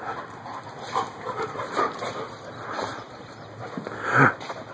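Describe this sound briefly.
Dogs at play.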